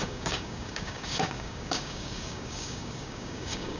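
Oracle cards being handled, with a card drawn from the deck and laid down on the table: four short, sharp clicks of card stock spread over the first two seconds.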